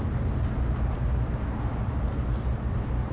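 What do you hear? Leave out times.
Steady low outdoor rumble, with a few faint clicks.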